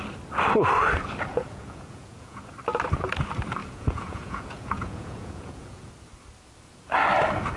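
A climber's heavy, voiced breaths of effort, one loud one about half a second in and another near the end. In between come scattered crackles and snaps of dry bamboo leaves and twigs underfoot.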